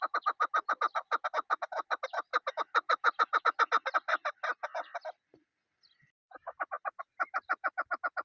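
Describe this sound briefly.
Chukar partridge calling.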